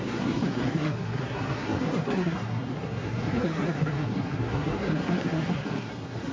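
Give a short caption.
Double-stack intermodal container well cars of a freight train rolling past, a steady rumble with wheels clicking over the rail joints.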